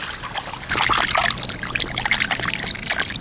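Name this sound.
water splashing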